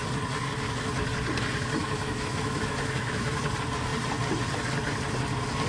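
Boat engine running steadily at idle, a constant hum.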